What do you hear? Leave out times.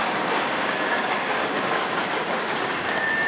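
Freight cars rolling past close by: a steady rumble and clatter of steel wheels on rail, with short, high wheel squeals here and there.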